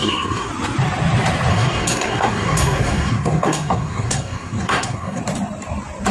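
Irregular metallic clicks and knocks, about ten sharp taps, from tools and parts being handled at a Bajaj Pulsar's front fork during fork oil seal work, over a low steady hum.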